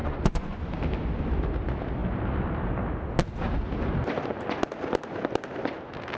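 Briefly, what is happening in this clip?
Dynamite blasts going off in the hills, merging into a continuous low booming rumble with a few sharp cracks on top.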